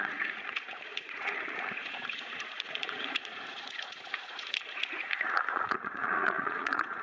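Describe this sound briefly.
Water sloshing and gurgling against a camera held underwater while snorkelling.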